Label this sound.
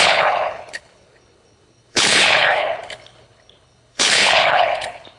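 revolver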